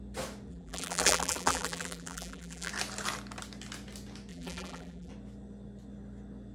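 Prizm football trading-card pack's wrapper crinkling as it is torn open and the cards are pulled out. It crinkles densely for about four seconds starting about half a second in, then trails off into faint rustles.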